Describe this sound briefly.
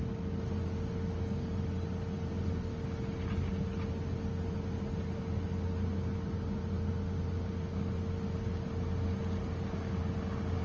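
Steady mechanical drone with a constant hum tone that does not change in level or pitch.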